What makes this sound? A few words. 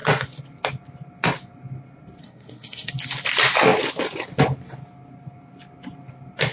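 card pack wrapper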